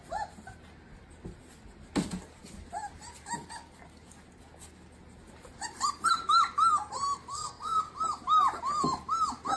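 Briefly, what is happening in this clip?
A litter of Great Dane puppies squealing and whining in quick, high-pitched, overlapping cries while they jostle to nurse.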